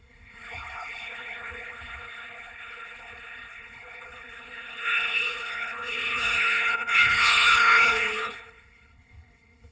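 Snowmobile engine running at steady high revs with a slightly wavering pitch. It comes in about half a second in, grows louder and then cuts off abruptly about eight and a half seconds in.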